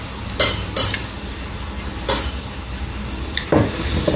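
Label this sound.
dishes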